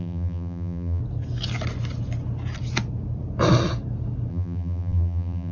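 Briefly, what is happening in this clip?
Tarot cards sliding and rustling against each other as they are taken off the deck one at a time, in a few short soft bursts.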